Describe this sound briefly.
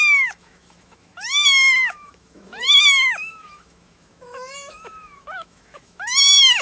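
Young kittens mewing over and over in short, high, arching cries.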